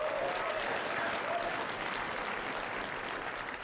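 Audience applauding, a dense patter of many hands that dies away toward the end.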